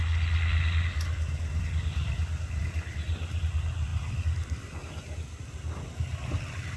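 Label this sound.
train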